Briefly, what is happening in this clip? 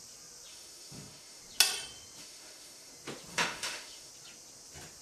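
Scattered light clacks and knocks of laundry and a clothes hanger being handled on a metal bathroom drying rod.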